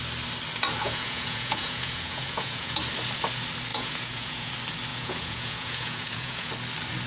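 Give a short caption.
Cut string beans sizzling as they are sautéed in hot oil in a metal wok, with a ladle scraping and knocking against the pan now and then. The sizzle is loudest just after the beans go in and slowly dies down.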